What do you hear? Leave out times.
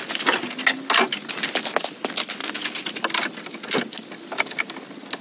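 Metal clicks, clanks and rattles of hands fitting a car battery and its terminal clamps under the raised bonnet: a string of sharp knocks.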